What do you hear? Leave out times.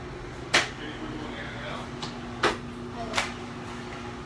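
About five sharp taps or knocks at irregular intervals, over a steady low hum.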